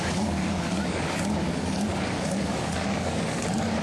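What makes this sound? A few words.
motorcycle engine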